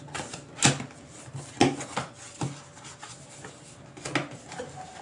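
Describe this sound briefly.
Cardboard box being opened by hand: fingers scraping and prying at the lid's tuck flap, soft rubbing of cardboard with a handful of short sharp clicks.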